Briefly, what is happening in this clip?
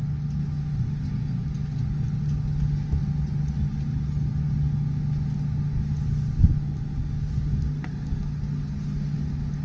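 A steady low machine hum over uneven low rumbling, with a few faint knocks.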